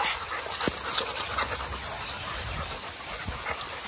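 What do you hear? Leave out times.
Dogs panting and moving about close by, with soft irregular scuffs and bumps.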